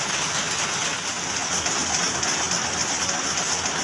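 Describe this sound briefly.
Flywheel-driven, wire-fed screw-making machines running with a steady, rapid mechanical clatter.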